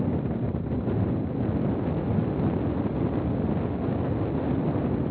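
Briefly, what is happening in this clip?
Steady wind rushing over the microphone of a moving Honda XRM 125 motorcycle, with the bike's running and road noise mixed in underneath.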